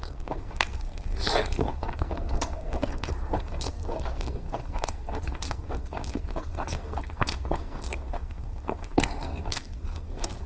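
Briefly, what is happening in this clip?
Close-miked eating: wet chewing and biting as meat is pulled off a curried chicken leg and rice is eaten by hand, with frequent sharp crunches and mouth clicks.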